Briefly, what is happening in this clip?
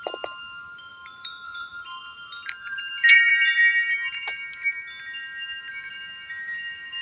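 Chimes ringing: many high, clear metallic notes struck at random and left to overlap.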